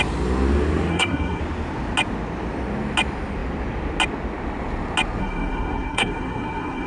Mechelen, Belgique - Red light
On a quite busy street, red light indicates to pedestrians they can cross. The sound is adaptative to the traffic noise. If there's few cars, the red light produces few sound, and conversely.
Mechelen, Belgium, 21 October 2018